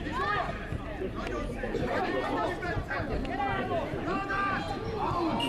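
Sideline spectators' voices at a youth football match: several people talking and calling out over one another throughout. A short, high, steady tone sounds near the end.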